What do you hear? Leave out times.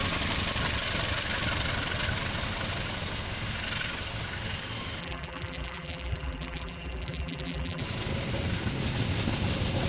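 Indonesian passenger train passing slowly.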